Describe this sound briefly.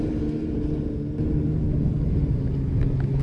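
An engine running steadily close by.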